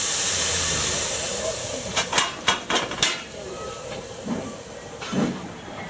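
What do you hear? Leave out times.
Steam saddle-tank locomotive pulling away with its train.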